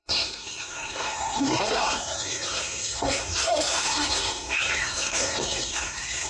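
A goat bleats once, about one and a half seconds in, while small birds chirp in the background. The sound drops out for a moment just after the start.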